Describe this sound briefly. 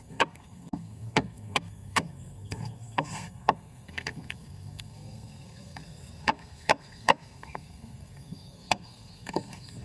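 Knife chopping the tips off freshwater snail shells against a wooden cutting board.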